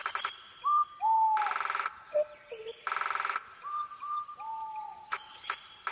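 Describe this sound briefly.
Birds calling.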